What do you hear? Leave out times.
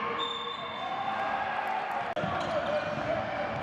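Live basketball game sound in a large gym: a basketball bouncing on the hardwood court under a steady hubbub of players' and spectators' voices echoing in the hall.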